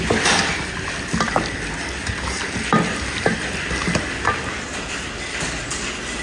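Hands mixing raw chicken drumsticks with oil and spices in an enamel bowl: irregular slaps and clicks of the meat against the bowl, the sharpest about two and a half seconds in, then quieter.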